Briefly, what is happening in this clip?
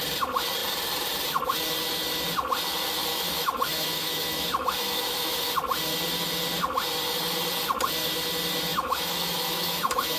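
Stepper-motor-driven gantry of a DIY CO2 laser cutter running its laser head back and forth at high feed rate.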